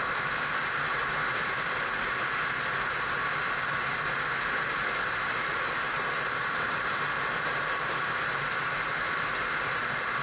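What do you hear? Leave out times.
Motorcycle on the move: steady wind rush mixed with engine noise.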